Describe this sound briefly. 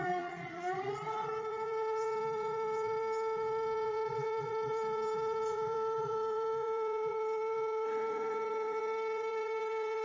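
Outdoor civil defence siren sounding a single held tone with strong overtones.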